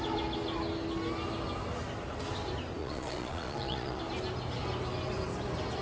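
Steady ambience of a large, echoing indoor mall atrium: a wash of distant crowd voices and hall noise, with short high-pitched chirps here and there.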